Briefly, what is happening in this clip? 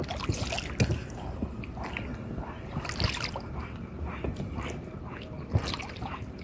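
Water lapping and sloshing against a small rowing boat, with irregular light clicks and knocks.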